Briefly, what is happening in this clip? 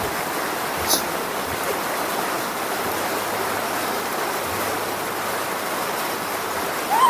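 Steady rain hissing.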